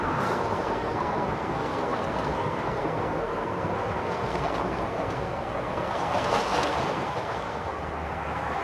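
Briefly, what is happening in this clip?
Steady rushing of water and wind as a passing archipelago passenger boat's wake spreads across the water.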